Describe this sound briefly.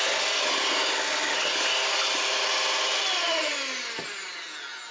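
Handheld electric mixer whining as its beaters whip cake batter in a metal bowl.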